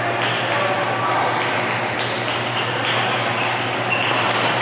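Badminton court noise: sneakers squeaking on the court floor in short high chirps, and a sharp racket-on-shuttlecock hit near the end, over the steady din of a big sports hall.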